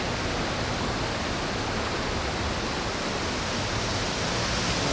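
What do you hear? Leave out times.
Steady rush of a shallow creek running fast over rocks in a riffle.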